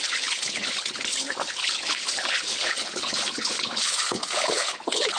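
Water running steadily from a pipe and splashing onto a bamboo floor and into a metal pot as rice is rinsed by hand, with small knocks of the pot.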